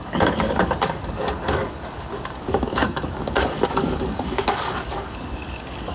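Cut guavas and other fruit dropping from a metal tray into a metal cooking pot and being pushed in by hand. There are irregular soft knocks and clicks, bunched at the start and again midway, thinning out near the end.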